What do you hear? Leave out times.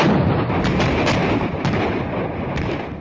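A battery of Bofors FH-77B 155 mm howitzers firing.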